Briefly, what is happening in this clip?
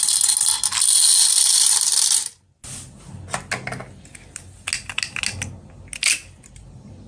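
Small round beads poured from a little plastic bottle into a metal muffin-tin cup.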